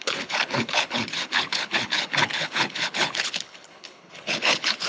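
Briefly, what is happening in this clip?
Hand saw cutting through dry branches in three bouts of quick back-and-forth strokes. Single sharp wooden clicks from the branches being handled come between the bouts.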